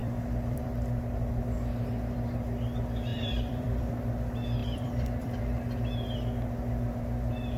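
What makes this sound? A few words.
bird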